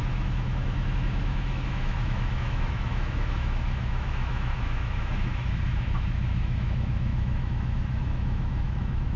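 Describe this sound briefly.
Steady low rumble of a car driving at an even pace: engine and road noise heard from the moving car.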